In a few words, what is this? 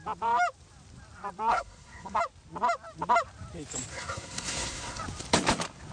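goose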